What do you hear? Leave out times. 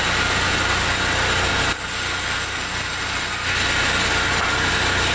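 Large sawmill band saw running steadily as timber is fed through the blade.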